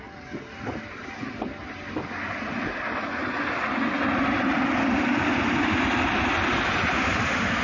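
Inflatable tubes sliding down a plastic-tile dry slide: a few light knocks, then a rushing, scraping noise that grows louder and holds to the end.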